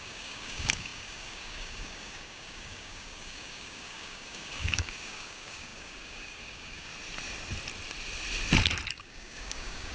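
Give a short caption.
Whitewater rapids rushing steadily around a kayak, with a few sharp splashes of water against the camera.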